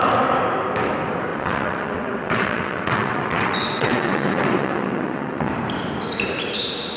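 Basketball being dribbled on a wooden gym floor, a handful of irregular bounces in the first half, with short high squeaks of sneakers on the hardwood later on and voices in a reverberant sports hall.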